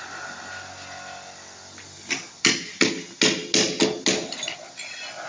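Hammer blows while fitting autoclaved aerated concrete wall panels: a quick run of about seven sharp strikes, roughly three a second, starting a little before halfway and tapering off, over a steady low hum.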